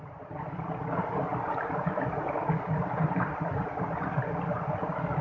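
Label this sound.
stream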